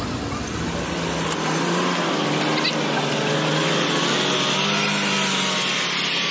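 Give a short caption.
Heavy truck engine running under load as the low-bed trailer carrying an excavator moves off, its pitch wavering slightly.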